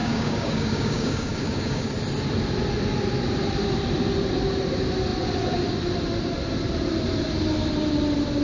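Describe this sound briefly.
Modernised Berlin S-Bahn class 480 electric multiple unit, fitted with replacement traction control, running into the station. It grows louder as it approaches, and its motor whine falls steadily in pitch as it slows along the platform.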